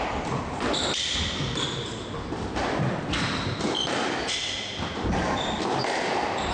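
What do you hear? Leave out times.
Squash rally: the ball smacks again and again off rackets and the court walls, with short high squeaks of shoes on the wooden floor between the hits.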